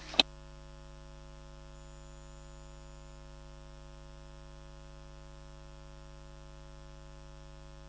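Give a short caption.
Steady electrical mains hum in the sound-system audio feed.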